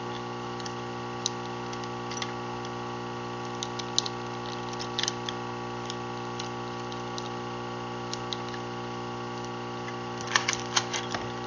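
Light clicks and taps of a plastic IC socket being handled and pushed into the holes of a circuit board, busiest about ten and a half seconds in, over a steady hum.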